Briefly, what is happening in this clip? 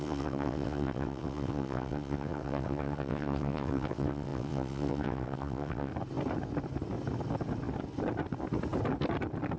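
Royal Enfield Himalayan's air-cooled single-cylinder engine running steadily under way, with wind buffeting the microphone.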